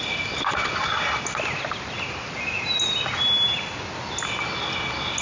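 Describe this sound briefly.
Wild turkey gobbling.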